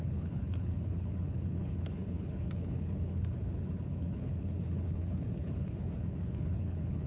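Steady low drone of an airliner cabin in flight: engine and airflow noise at an even level, with a few faint clicks.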